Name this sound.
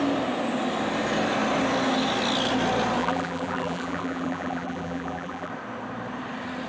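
fire truck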